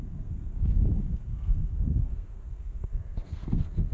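Wind buffeting the camera's microphone in irregular low rumbling gusts.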